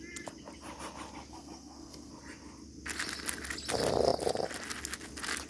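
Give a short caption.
Crushed gravel stones clicking and scraping as they are disturbed, in scattered small ticks over a steady low hum.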